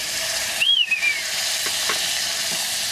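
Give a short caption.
Food sizzling in a metal pot held over an open wood fire, a steady hiss.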